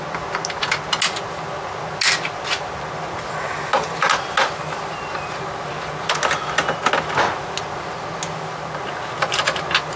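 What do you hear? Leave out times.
Scattered light clicks and clacks of screwdrivers and small plastic and metal parts being handled on a PlayStation 5 during disassembly.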